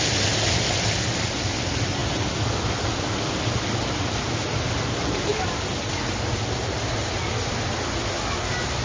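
A steady rushing noise, with faint voices under it.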